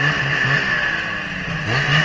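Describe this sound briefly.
Ski-Doo 800 E-TEC two-stroke snowmobile engine with an MBRP aftermarket exhaust, revving up and down over and over as the sled ploughs through deep snow.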